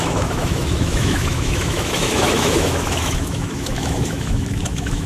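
Wind rumbling on the microphone, with bay water washing over the rocks at the water's edge; the wash swells for about a second midway.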